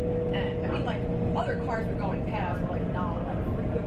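Interior of a moving electric commuter train: steady running rumble of the wheels on the rails with a steady tone running through it, under passengers' indistinct conversation.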